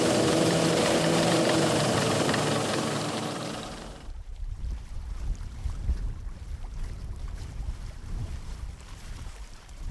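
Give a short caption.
Engine of an inflatable rescue boat running at speed, with a steady note over the rush of water and wind.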